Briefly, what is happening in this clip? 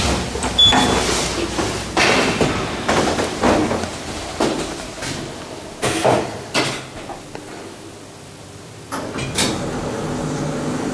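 Elevator doors opening and closing on an old ASEA traction elevator: a run of sliding rumbles, clicks and clunks.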